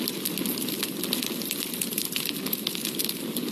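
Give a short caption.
Fine-tipped pen working on textured watercolour paper.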